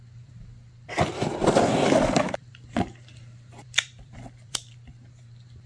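Serrated folding knife slitting the packing tape on a cardboard box: about a second and a half of loud scraping tear, then a few sharp clicks.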